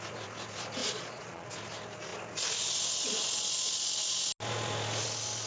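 Carpet-cleaning hot-water extraction tool hissing loudly for about two seconds as it sprays and sucks, cutting off suddenly, then a fainter hiss over a low hum.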